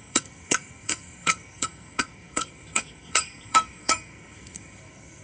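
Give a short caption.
A tool striking something hard over and over, like chopping or hammering.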